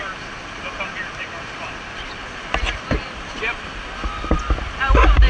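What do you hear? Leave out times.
Rushing whitewater rapid with distant shouting voices.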